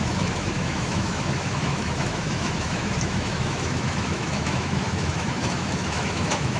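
A steady, even hiss with a few faint ticks.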